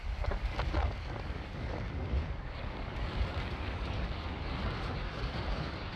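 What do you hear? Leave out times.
Strong wind buffeting the microphone: a heavy low rumble under a steady rushing hiss of wind and choppy water.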